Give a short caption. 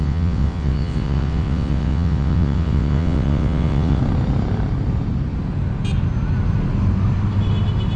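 Steady rumble of road traffic.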